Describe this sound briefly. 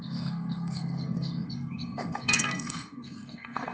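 A small metal trowel knocking and scraping against a plastic bucket and pot while fertiliser is scooped and tipped out.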